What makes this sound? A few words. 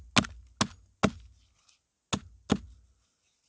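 hatchet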